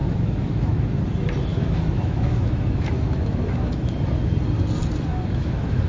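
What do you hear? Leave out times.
Busy eatery background noise: a steady low rumble under indistinct voices, with a few sharp clinks of tableware.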